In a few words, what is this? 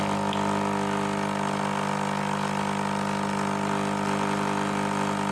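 coffee machine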